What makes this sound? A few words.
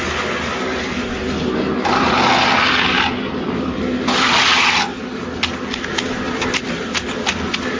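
concrete float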